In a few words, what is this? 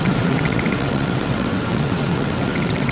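room tone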